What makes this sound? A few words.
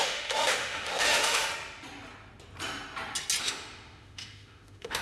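electric drill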